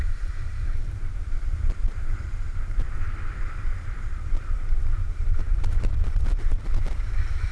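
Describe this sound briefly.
Wind buffeting the microphone of a camera on a skier moving downhill, a heavy low rumble throughout, with a rushing hiss of skis sliding on snow that swells and fades several times.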